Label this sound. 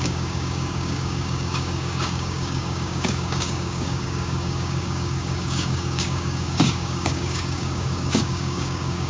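boat engine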